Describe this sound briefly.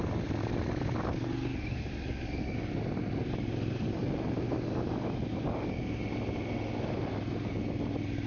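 Motorcycle engine running steadily at low road speed.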